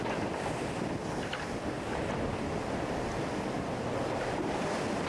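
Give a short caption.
Wind buffeting the microphone and sea rushing past the hull of an IMOCA 60 racing yacht under way under sail.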